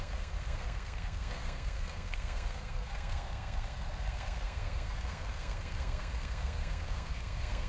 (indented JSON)
{
  "date": "2011-05-25 11:18:00",
  "description": "Brussels, Jardin du Palais des Académies - The fountain.",
  "latitude": "50.84",
  "longitude": "4.37",
  "timezone": "Europe/Brussels"
}